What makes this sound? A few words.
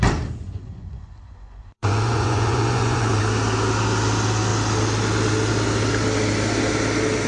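bulldozer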